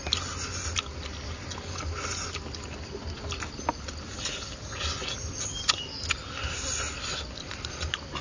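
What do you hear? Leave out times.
Close-up chewing of fried eel, with many sharp mouth clicks and repeated bursts of crunching.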